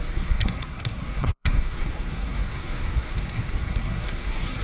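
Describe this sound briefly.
A climber moving on rock: scattered light clicks and scrapes of hands, climbing shoes and gear against the rock, over a low wind rumble on the microphone.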